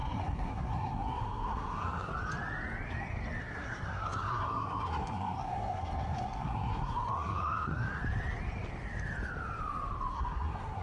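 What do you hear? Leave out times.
Emergency vehicle siren on a slow wail.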